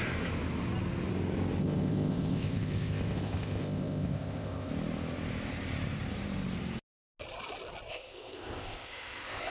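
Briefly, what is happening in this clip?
Small motor scooter engine running while riding slowly along a road, its note rising and falling, with passing traffic.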